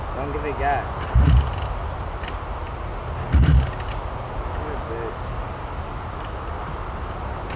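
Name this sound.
dirt bike kickstart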